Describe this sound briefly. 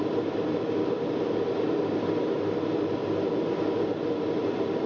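Steady drone of engines and rushing air heard inside an aircraft cockpit during the approach to land, with a thin steady high tone running through it.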